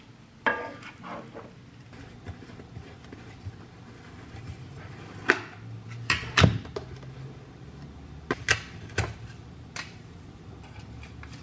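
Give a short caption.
A slotted spatula scraping and stirring rigatoni, meatballs and tomato sauce in a skillet, in short irregular strokes with a light sizzle. Later come several sharp clinks of dishes and utensils over a steady low hum.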